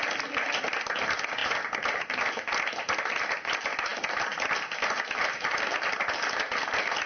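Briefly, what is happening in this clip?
Audience applauding, many hands clapping at once, breaking out suddenly and holding at an even level.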